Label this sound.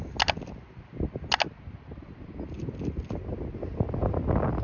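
wind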